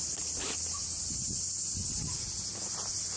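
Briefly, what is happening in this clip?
A steady high insect chorus.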